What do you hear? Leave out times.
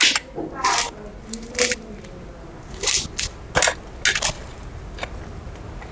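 Metal bicycle parts being handled during a repair: irregular sharp clicks and clinks of the chain and rear derailleur, some coming in quick clusters.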